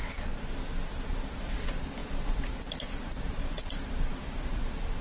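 Computer mouse buttons clicking a few separate times: once right at the start, then about three and about four seconds in, over a faint low steady hum.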